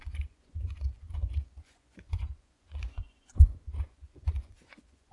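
Typing on a computer keyboard: irregular runs of keystrokes with dull low thuds, as an email address is typed in.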